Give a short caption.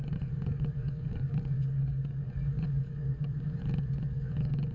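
Boeing 777-200 flight deck on the landing roll: a loud, steady hum.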